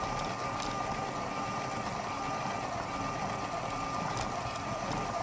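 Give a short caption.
Electric LEGO Powered Up motor whirring steadily as it drives a plastic conveyor-belt terrain through its gears, with a steady whine and scattered light plastic clicks as the belt and wheels run over the bumps.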